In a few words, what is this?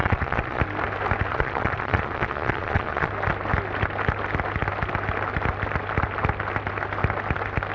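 crowd applause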